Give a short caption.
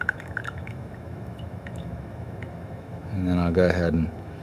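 Tea poured from a clay gaiwan into a glass pitcher.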